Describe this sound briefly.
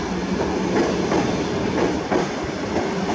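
Czech class 754 diesel-electric locomotive pulling away with a passenger train, its engine note rising steadily as it accelerates.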